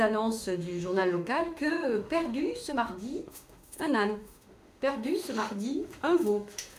L'Aigle, France - Histoire du marché de l'Aigle
Histoire du marché de l'Aigle racontée au Cafisol.